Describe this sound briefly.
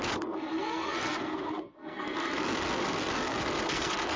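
RC car's small electric motor and gears whining loudly over a noisy rattle, the pitch sweeping up again and again as it speeds up, picked up by the iPod riding on the car.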